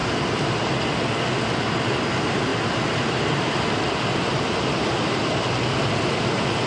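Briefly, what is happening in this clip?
Heavy rain falling steadily, splashing on a wet concrete terrace floor, an even hiss that does not change.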